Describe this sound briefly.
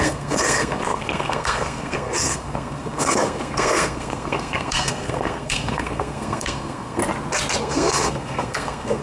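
A man chewing and eating kimchi braised with pork back ribs, close on a lapel microphone: wet mouth smacks and chewing, with scattered sharp clicks.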